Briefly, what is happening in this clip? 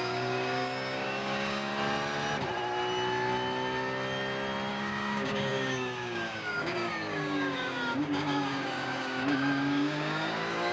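Porsche 911 (992) GT3 Cup car's naturally aspirated flat-six racing engine, heard loud from inside the cockpit. Its pitch climbs under acceleration and falls off under braking, several times over, with a few stretches held steady.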